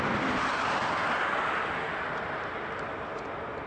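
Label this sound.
jet airliner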